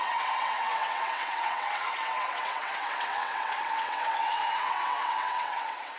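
Audience applauding and cheering, with high, sustained shouts over the clapping, at the end of a dance routine. It fades out near the end.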